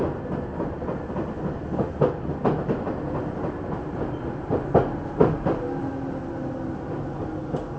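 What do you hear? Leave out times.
Tokyu 8500 series electric train running, its wheels clicking over rail joints and points over a steady rumble, with a falling motor whine. The clicks space out and the sound gets quieter as the train slows.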